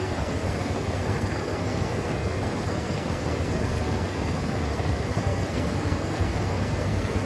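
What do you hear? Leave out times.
Small waterfall splashing steadily down a rock cascade.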